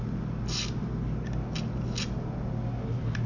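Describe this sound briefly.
Paper towel being crinkled and stuffed in by hand around a motorcycle's front sprocket, a few short crisp rustles over a steady low hum.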